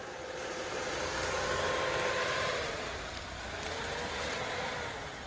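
Lada Niva 21214's four-cylinder engine pulling under load as the SUV crawls down into a stream crossing, the engine note sagging and picking up again twice.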